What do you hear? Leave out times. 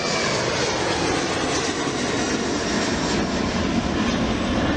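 Two turbofan airliners climbing out past the listener, one after the other.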